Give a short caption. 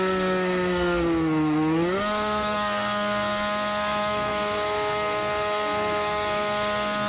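Small engine of a Basic 2000 radio-controlled aerobatic model aeroplane running in flight, heard close from a camera in its cockpit: a steady buzzing note.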